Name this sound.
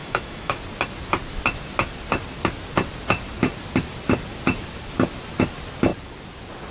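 knife cutting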